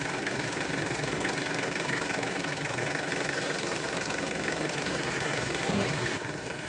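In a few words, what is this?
truck engine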